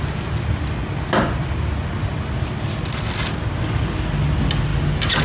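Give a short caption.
Hands wiring a bonsai tree: leaves rustling and bonsai wire being bent and handled.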